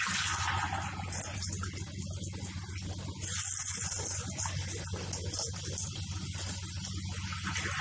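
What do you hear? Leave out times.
Batter-coated marinated prawns frying in hot oil in a pan.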